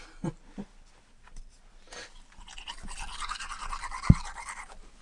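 Manual toothbrush scrubbing teeth in quick strokes, loudest from about two and a half seconds in. One sharp thump comes partway through the brushing, and a few light knocks and rustles come before it.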